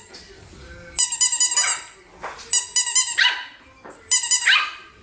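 A small puppy barking in high, sharp yips that fall in pitch, each answering a short run of squeaking from a toy ball held in front of it.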